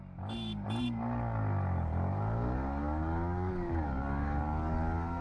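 A few short horn beeps signal the start. Then the Yamaha MT15 V2.0's 155 cc single-cylinder engine revs hard in a full-throttle launch from standstill. Its pitch climbs steadily and drops at upshifts about one and a half and three and a half seconds in.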